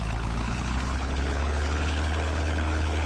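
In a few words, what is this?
airplane engine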